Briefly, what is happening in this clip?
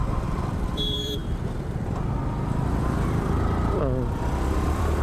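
Sport motorcycle ridden at speed on an open road: steady engine note under heavy wind rush on the microphone.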